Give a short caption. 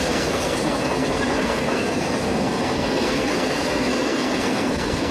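Freight train autorack and covered hopper cars rolling steadily past close by: steel wheels clattering over the rail joints under a constant rumble, with a faint wavering wheel squeal on top.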